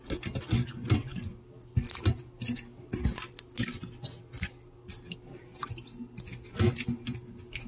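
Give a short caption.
A metal fork clinking and scraping against a stainless steel Instant Pot inner pot as vegetables are pushed down into the water: a run of irregular clicks and knocks.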